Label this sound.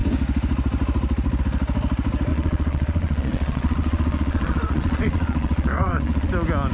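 motorcycle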